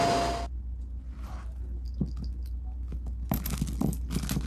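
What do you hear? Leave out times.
Shark vacuum cleaner running over carpet: a steady motor and airflow rush with a thin steady whine.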